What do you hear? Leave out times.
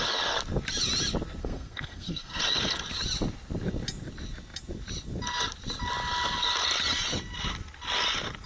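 Radio-controlled rock crawler's electric motor and geared drivetrain whining in spurts as it crawls slowly over rocks, mixed with repeated bursts of rustling noise.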